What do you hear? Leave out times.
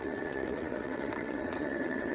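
Large-scale model diesel locomotive's Blunami sound decoder playing an EMD diesel engine sound, slowly fading as the train moves away, with a thin steady whine. A few clicks come from the carriage wheels over the rail joints.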